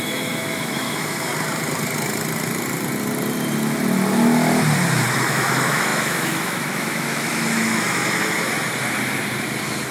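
Road traffic from motorcycles and scooters in a convoy, with buses and a truck going by. About four seconds in, one passing engine gets louder and its pitch drops as it goes past.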